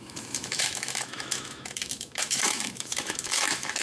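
Foil wrapper of a baseball-card retail pack crinkling as it is torn open by hand, in a run of irregular crackles, loudest a little past halfway and again near the end.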